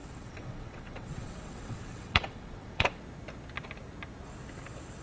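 Computer keyboard keystrokes working a library circulation program's menus: two sharp clacks a little over two seconds in, a half-second apart, then several lighter taps.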